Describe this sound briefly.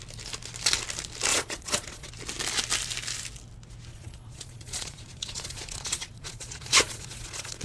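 Foil wrappers of Panini Diamond Kings trading-card packs crinkling and tearing as the packs are ripped open by hand, in a run of irregular bursts.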